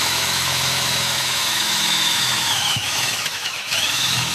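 Power drill boring a 3/8-inch hole down through a plywood floor, its motor running with a steady high whine. About three seconds in it slows and dips, then speeds back up.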